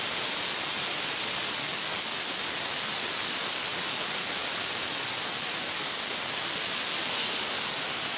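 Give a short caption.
Dry-ice blasting gun firing a loud, steady hiss of compressed air and dry-ice pellets, blasting limescale off stainless-steel machinery.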